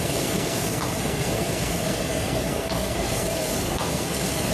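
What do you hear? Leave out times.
A steel ladle stirring in a steel wok of sizzling food on a commercial gas wok burner.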